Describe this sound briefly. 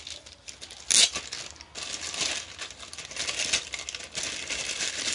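Clear plastic bag crinkling and rustling as hands pull it off a soundbar.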